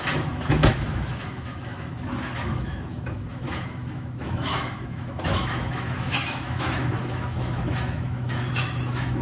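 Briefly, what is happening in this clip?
Steel sow-stall gates clanking and rattling as they are opened, with sows shuffling and knocking against the bars as they back out of the stalls. A steady low hum runs underneath.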